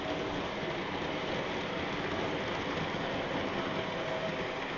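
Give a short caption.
Long Tri-ang Hornby model freight train of bogie wagons running past on the track.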